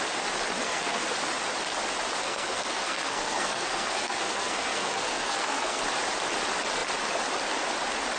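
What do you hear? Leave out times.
Steady rain falling, an even unbroken hiss.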